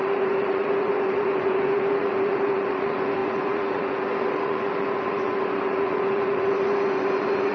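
Renfe Series 450 double-deck electric train standing at the platform, its electrical equipment giving a steady hum with one constant mid-pitched tone over a hiss.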